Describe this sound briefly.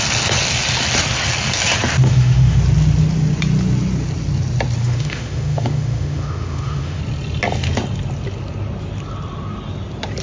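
Sweet and sour pork sizzling in a wok while a metal spatula stirs and scrapes it, with sharp clicks of the spatula on the wok.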